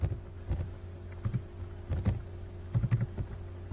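Keystrokes on a computer keyboard: irregular single clicks, about ten in all, with a louder pair about three seconds in, over a steady low electrical hum.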